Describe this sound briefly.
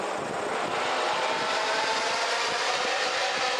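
A race car's engine running hard on track, growing louder with its pitch gliding up and down.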